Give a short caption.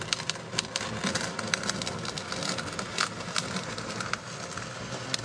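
Small hand trowel dragged slowly over wet cement, a continuous gritty scraping with dense irregular clicks as the blade smooths the surface.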